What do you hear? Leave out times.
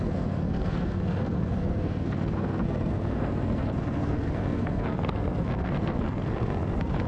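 Harley-Davidson motorcycle running steadily at road speed, a low engine drone mixed with wind rushing over the microphone.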